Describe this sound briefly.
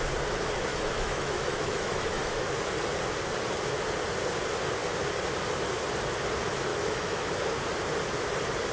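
Thunderstorm ambience: a steady rushing hiss of heavy rain.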